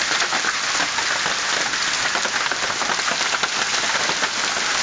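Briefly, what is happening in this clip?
Hailstorm: large hailstones pelting the house roof in a dense, steady clatter, a booming sound that does not let up.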